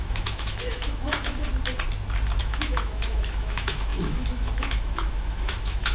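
Computer keyboard being typed on: quick, irregular key clicks, over a steady low hum.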